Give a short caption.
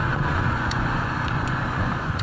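Wind rush and low engine rumble from a Yezdi Adventure motorcycle riding at road speed on a wet road, muffled by the camera's waterproof housing.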